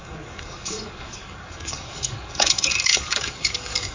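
Low room quiet, then a short cluster of four or five sharp clicks and knocks about two and a half seconds in, from handling.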